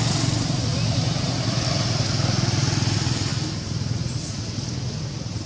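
An engine running with a steady low hum that grows quieter about two-thirds of the way through.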